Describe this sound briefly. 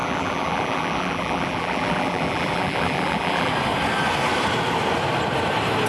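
JR West 223 series 5000 electric multiple unit, coupled to a 5000 series unit, running into a station platform, its running noise growing steadily louder as it approaches.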